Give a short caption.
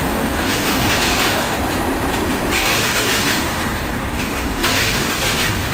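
Freight cars of a mixed manifest train rolling past: a steady loud rumble and rattle of steel wheels on rail, with a regular clickety-clack as the wheel sets cross rail joints.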